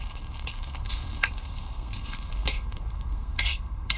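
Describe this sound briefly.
A metal spoon scraping and clinking against a small metal plate as pieces of tofu are pushed off it into a pot of water on a camping stove, with a steady low rumble underneath.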